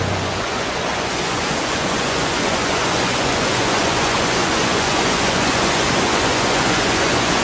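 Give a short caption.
Steady rush of a fast-flowing torrent of water: an even, hiss-like noise with no rhythm or pitch.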